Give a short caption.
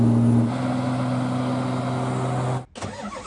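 Diesel engines of Hino dump trucks hauling stone, pulling up a long steep climb, heard as a string of short clips.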